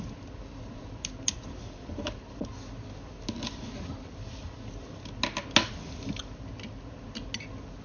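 Pages of a spiral-bound notebook being flipped over, with paper rustling and a scattering of sharp clicks and taps from small items handled on a desk.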